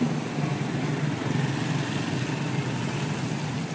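Street traffic: small motorbike engines running as the bikes pass close by, with a city bus moving along the road, as a steady mix of engine and road noise.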